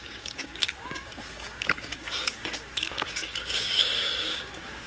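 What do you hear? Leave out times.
Close-up eating sounds: chewing with many short mouth clicks and smacks, and fingers mixing rice into chicken curry on a plate.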